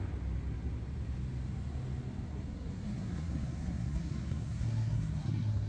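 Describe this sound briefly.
Car engine running.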